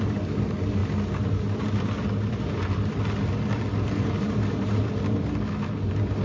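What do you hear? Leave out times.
Storm wind of about 20 m/s buffeting the microphone as a steady low rumble, mixed with heavy surf breaking over rocks.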